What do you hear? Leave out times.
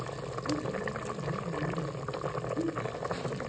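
A pot of mohodu (tripe stew) boiling, a steady bubbling with a dense patter of small pops.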